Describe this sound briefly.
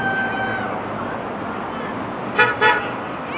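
Passing cars honking their horns in answer to 'Honk for jobs' protest signs.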